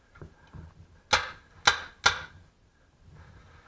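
A paintball marker firing three sharp shots about half a second apart, after a couple of faint knocks.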